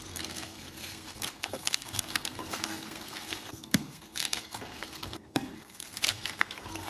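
Blocks of PNP gym chalk broken and squeezed by hand: dry crumbling and crackling of powdery chalk, with a sharper snap about four seconds in and another a second and a half later.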